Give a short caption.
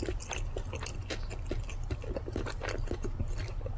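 A person chewing a mouthful of crispy barbecue chicken wing close to the microphone: quiet, irregular small clicks and crunches.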